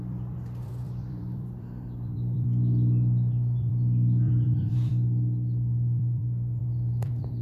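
A steady low machine hum, a little louder after about two seconds, with faint bird chirps now and then and a single click near the end.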